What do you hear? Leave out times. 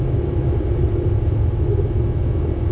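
Boeing 777-200 jet engines heard from inside the cabin: a steady, heavy rumble with a constant hum over it.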